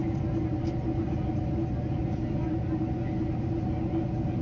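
Steady cabin drone of a Boeing 767-300ER in flight: its General Electric CF6 turbofans and the airflow give a constant rushing noise with a few steady humming tones in it.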